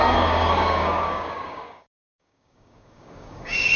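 A soundtrack drone of sustained, steady tones fades out to complete silence about halfway through. Near the end a new sound fades in, with a high, slightly falling whistle-like tone.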